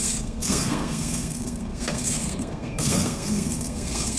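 Metal scoop digging cornflakes out of a bulk bin and tipping them into a plastic bag: dry rustling in short bursts with a couple of light clicks of the scoop, over a steady low hum.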